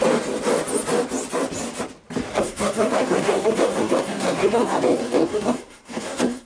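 A long knife blade sawing through a block of expanded polystyrene (styrofoam) packaging in rapid back-and-forth strokes, with a short break about two seconds in.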